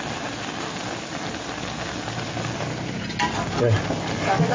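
Green beans and tofu sizzling steadily in a wok, with a spatula scraping and stirring through them from about three and a half seconds in.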